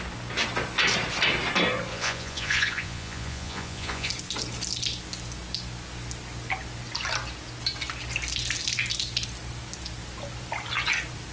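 Ritual metal vessels and water being handled: scattered faint clicks and light dripping, splashing sounds at irregular intervals over a steady low hum.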